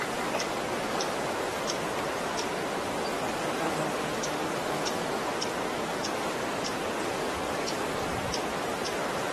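A small songbird giving faint, high, thin chip calls, one about every half second to second, over a steady hiss.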